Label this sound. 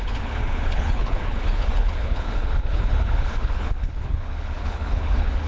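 train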